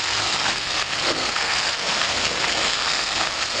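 Chopped vegetables and chicken sizzling in a pot over low heat, a steady, even hiss.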